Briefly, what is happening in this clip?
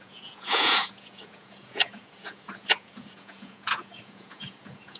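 Irregular light clicks of a computer keyboard and mouse being used.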